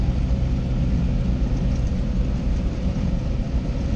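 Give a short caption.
Light aircraft's engine and propeller running with a steady drone, heard from inside the cabin.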